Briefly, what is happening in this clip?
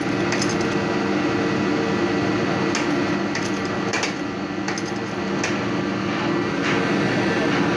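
Steady drone of running engine-room machinery, with irregular sharp metal knocks and clicks from a marine diesel cylinder liner being lowered on a chain hoist and fitted into the engine block.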